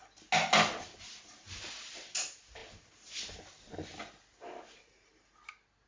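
Handling noises: a string of irregular rustles and soft knocks as the plastic detector housing is moved about in the hands, growing fainter, with one short sharp click near the end.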